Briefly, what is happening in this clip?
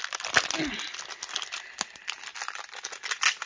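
Thin clear plastic parts bags being handled, crinkled and torn open. Scattered crackles come first.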